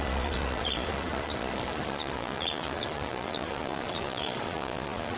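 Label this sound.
bird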